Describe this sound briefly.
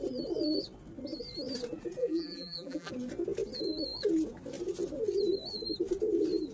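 Royal Teddy pigeons cooing continuously in low, rolling coos.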